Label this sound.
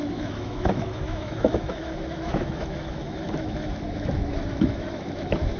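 boat motor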